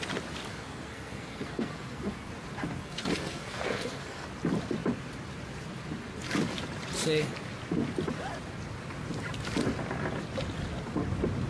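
An outdoor ambience recording: a steady wash of water and wind noise with scattered irregular knocks and a few faint voices.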